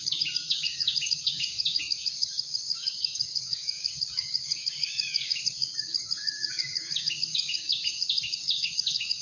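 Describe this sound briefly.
A high, steady insect buzz that pulses rapidly and evenly, with many birds chirping and calling over it throughout.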